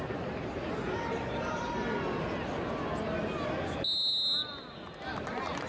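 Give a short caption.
Arena crowd noise with a hum of voices.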